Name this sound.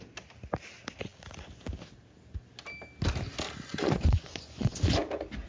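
handling noise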